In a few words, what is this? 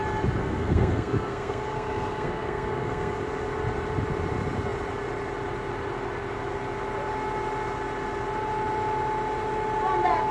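hydraulic pump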